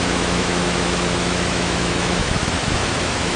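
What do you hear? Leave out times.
Steady static hiss from an analog FPV video receiver's audio channel, carrying no sound from the aircraft.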